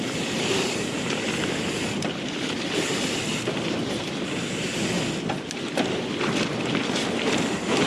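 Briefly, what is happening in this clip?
Mountain bike ridden fast on a dirt trail: steady wind rush on a chest-mounted action camera mixed with tyres rolling over packed dirt. A few sharp knocks from the bike hitting bumps.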